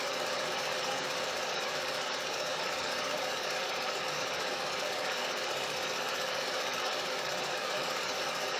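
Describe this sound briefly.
Hobby metal lathe running with a rotary flattening tool spinning in the chuck, taking a light facing cut of a few tenths of a millimetre on a workpiece held in a vise.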